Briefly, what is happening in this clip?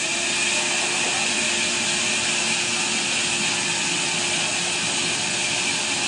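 A large band sawmill running steadily, giving an even high-pitched hiss over a low steady hum as the blade runs through timber.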